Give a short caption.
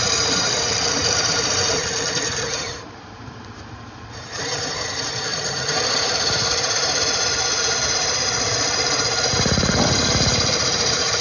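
Electric drill spinning a hickory dowel through a cutting die, its motor whining steadily over the scraping of the die shaving the rod down to 3/8 inch.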